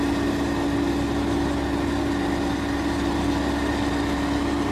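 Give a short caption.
Asphalt paver's diesel engine running steadily.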